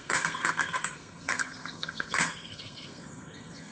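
A quick series of sharp clicks and ticks from handling at the fly-tying vise, the loudest about two and a half seconds in. Small birds chirp faintly in the background, a run of repeated chirps near the end.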